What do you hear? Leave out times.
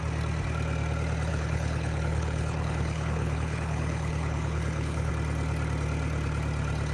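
Tractor engine running steadily with a deep drone.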